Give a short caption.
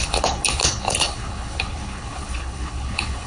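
Light clicks and snips of small objects being handled.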